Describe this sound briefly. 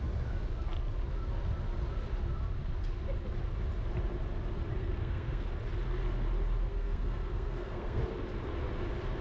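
Steady wind rumble on a bike-mounted action camera's microphone while riding, with tyres rolling on pavement and voices of passers-by.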